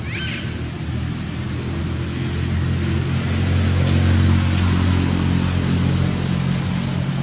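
A motor vehicle passing by on a nearby road. Its low engine hum grows louder to a peak about halfway through, then fades.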